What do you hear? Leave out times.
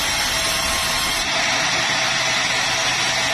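Band sawmill running, its blade sawing red meranti timber, with a steady, unbroken noise throughout.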